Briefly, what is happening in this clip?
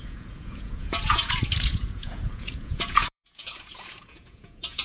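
Cow being milked by hand into a steel pot.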